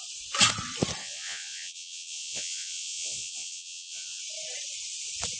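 Egg mixture sizzling softly in a frying pan as a steady hiss, with a few light knocks of a spoon or hand against the pan, two close together about half a second in and one near the end.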